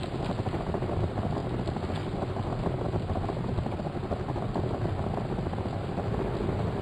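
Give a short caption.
Steady rushing wind over the microphone and rolling noise of a bicycle being ridden along.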